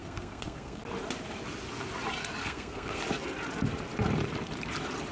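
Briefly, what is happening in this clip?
Mutton curry gravy simmering in a large metal pot while chopped tomatoes are stirred in with a long metal ladle.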